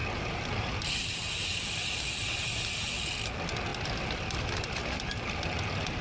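Steady wind rush and road rumble on a bike-mounted action camera's microphone while a road bicycle rolls along. A high hiss starts about a second in and cuts off abruptly a couple of seconds later, and light scattered ticks follow.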